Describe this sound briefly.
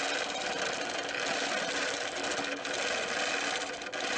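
Innova 22-inch longarm quilting machine running and stitching continuously, a steady rapid mechanical run whose loudness swells and dips as the sewing speed changes.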